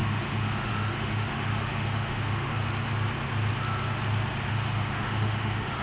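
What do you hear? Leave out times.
Detroit Diesel 6-71 two-stroke inline-six diesel of a 1977 American LaFrance Squrt fire truck running steadily at low speed, a deep hum with a slow, even pulse.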